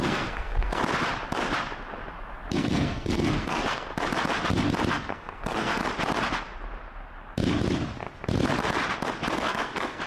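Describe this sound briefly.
Pulse Pounder 200-gram consumer fireworks cake firing its shots of flaming balls with reports.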